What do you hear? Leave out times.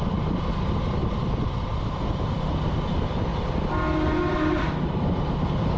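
Small motorbike engine running steadily on the move, with road and wind noise.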